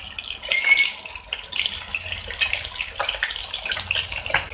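Chicken drumsticks deep-frying in hot oil in a steel kadai: a steady crackling sizzle of bubbling oil, with a few light scrapes and clinks of a metal fork turning the pieces against the pan.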